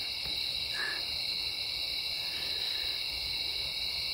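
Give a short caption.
Steady chorus of night insects: a continuous high-pitched trill made of several layered tones.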